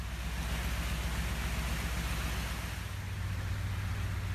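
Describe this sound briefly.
Passenger ferry's engines droning steadily.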